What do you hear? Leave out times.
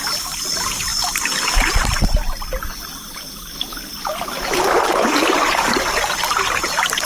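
Shallow river water splashing and trickling.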